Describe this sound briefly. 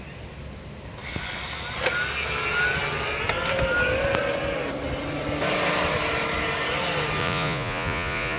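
Philips SmartPro Active robot vacuum cleaner starting up: a short beep.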